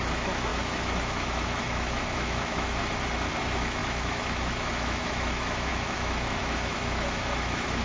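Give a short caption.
Fire truck engine idling steadily, an even low throb with a few steady tones above it.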